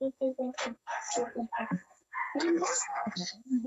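A child's voice coming faintly over a video call in short, broken bursts of speech, too unclear for the words to come through.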